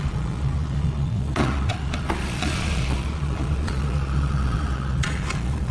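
Light clicks and taps of a screwdriver and small screws against the open projector chassis during disassembly, with brief handling rustle; the sharpest click comes about one and a half seconds in and a quick cluster of clicks near the end, over a steady low hum.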